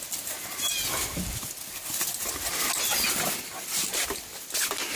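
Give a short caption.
Two dogs play-fighting on grass.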